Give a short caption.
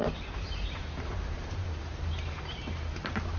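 Scattered sharp clicks and ticks at irregular intervals over a faint steady low hum.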